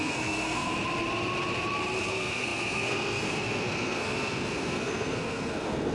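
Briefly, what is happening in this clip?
JR West 323 series electric train pulling out and accelerating: a steady high whine and a motor whine that climbs steadily in pitch as it gathers speed, over the rumble of wheels on the track.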